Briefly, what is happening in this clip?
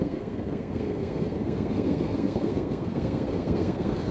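Motorcycle engine accelerating away from a stop.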